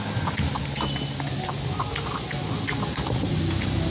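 Two baby macaques sucking milk from plastic bottles: scattered small wet clicks and smacks at irregular intervals, over a faint low hum.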